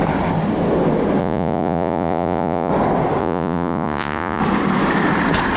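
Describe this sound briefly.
Steady rushing of a small waterfall spilling into a jungle stream, an even wash of water noise.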